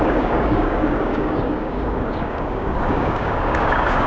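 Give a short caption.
Steady street noise heard from a moving electric scooter.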